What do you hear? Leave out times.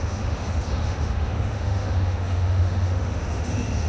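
City street ambience.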